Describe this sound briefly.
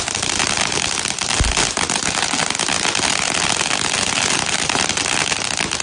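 Firework fountain spraying sparks with dense, continuous crackling.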